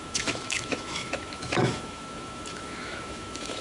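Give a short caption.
Sugar-dipped cucumber being bitten and chewed: a run of small crisp crunches.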